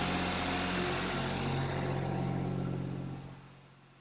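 Kioti compact tractor's diesel engine running steadily, then fading away about three and a half seconds in.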